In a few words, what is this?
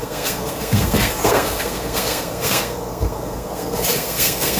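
knocking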